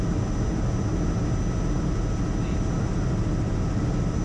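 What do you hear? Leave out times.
Helicopter in flight: a loud, steady drone of engine and rotor, with a thin high whine running through it and no change in pitch or level.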